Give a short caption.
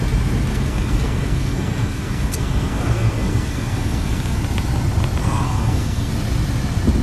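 Steady low rumble of a Honda CR-V's engine and tyres heard from inside the cabin while driving on snow-covered roads.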